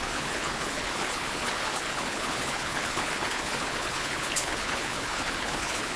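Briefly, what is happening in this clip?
Rain falling on a moving car, heard from inside the cabin.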